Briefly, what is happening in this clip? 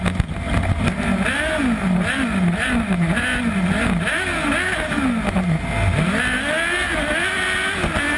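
Kart cross buggy's 600cc Yamaha R6 inline-four motorcycle engine at racing revs, heard on board: the pitch climbs and drops again and again with gear changes and lifts of the throttle.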